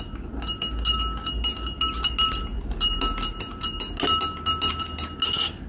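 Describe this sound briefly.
Metal teaspoon stirred in a glass tumbler of water, striking the glass in quick repeated clinks, each with a bright ringing note.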